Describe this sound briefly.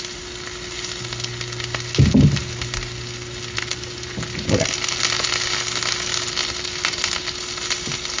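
Zucchini slices sizzling and crackling in hot oil in a nonstick frying pan.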